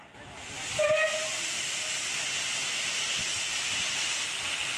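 Steam hissing steadily from the open cylinder drain cocks of LMS 'Jinty' 0-6-0T tank engine No. 47324 as it starts its train, the hiss building over the first second. A steam whistle gives one short toot about a second in.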